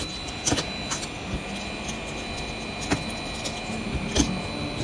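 Small repair tools clicking and scraping on an iPhone 12 Pro Max's back during back glass removal: about half a dozen sharp, irregular clicks over a faint steady high tone.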